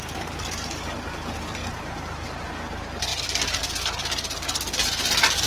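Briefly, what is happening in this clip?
Fordson Dexta tractor engine running steadily under load while its rear-mounted slasher cuts blackberry bush.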